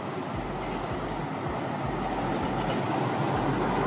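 Tram running past on its rails, its wheel-on-rail running noise growing steadily louder as it nears.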